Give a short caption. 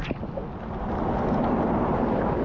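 Turbulent river water rushing and splashing right against the camera as it dips in and out of the current.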